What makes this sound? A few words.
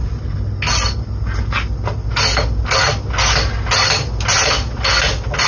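ratchet wrench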